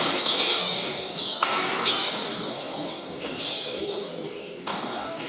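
Badminton rackets striking a feathered shuttlecock in a fast doubles rally: several sharp smacks, a jump smash right at the start, with voices of spectators chattering in the hall.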